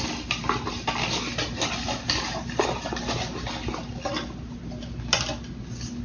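Slips of paper rustling and clicking against a cup as they are stirred around and one is drawn out, a rapid run of light ticks and rustles with one sharper click about five seconds in.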